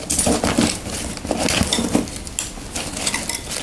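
Handling noise as a small FPV quadcopter is fitted into the strap on the front of a backpack: irregular light clicks and knocks of the quad against the bag, with fabric rustling.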